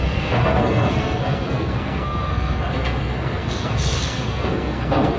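Heavy trucks' diesel engines idling with a steady low rumble, broken by several short noisy bursts in the second half.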